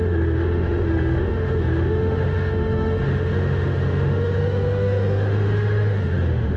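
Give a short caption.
Dirt-track street stock race car's V8 engine running hard, heard from inside the car. Its note rises and falls as the throttle comes on and off through the turns.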